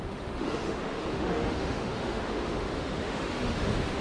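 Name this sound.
ocean surf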